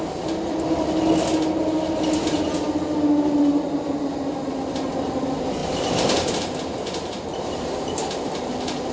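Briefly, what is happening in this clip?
Interior ride noise of a 2014 NovaBus LFS hybrid-electric city bus with a Cummins ISL9 diesel and Allison EP40 hybrid drive, under way.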